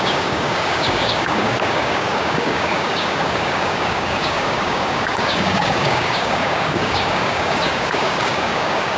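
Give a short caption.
Asian elephants feeding on palm fronds: scattered rustles and a few sharp snaps of fronds.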